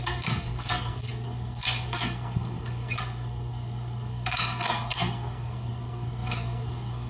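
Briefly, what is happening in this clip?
Hand-pumped hydraulic shop press pressing studs back through a backing plate assembly.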